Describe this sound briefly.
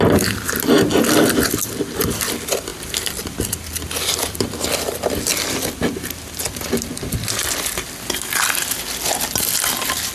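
Hands squeezing and stretching glossy slime mixed with small foam beads, giving sticky squelches, pops and crackles.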